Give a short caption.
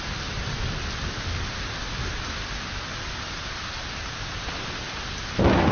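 Heavy thunderstorm: steady rain with distant thunder rumbling.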